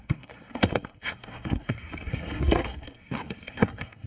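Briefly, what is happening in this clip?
A cardboard shipping box being opened by hand: irregular knocks and scrapes of cardboard and tape.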